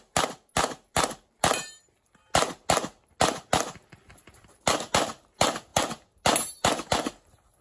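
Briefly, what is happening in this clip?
Competition pistol fire: about twenty shots in quick strings.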